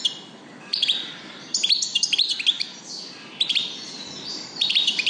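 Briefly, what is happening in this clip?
European goldfinch singing.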